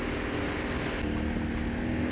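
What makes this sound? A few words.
motorcycle engine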